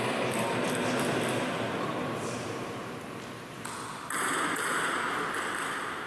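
Celluloid-type table tennis ball being bounced between points, light pings about twice a second, over a broad hiss that fades, rises sharply about two thirds of the way through, then fades again.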